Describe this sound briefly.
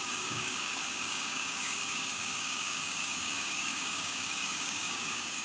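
Automatic sawmill band saw blade sharpening machine running, its grinding wheel working along the steel blade's teeth with a steady, high grinding hiss.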